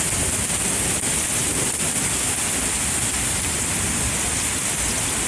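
Steady rain falling on pavement and grass in a thunderstorm, an even hiss with a low rumble underneath.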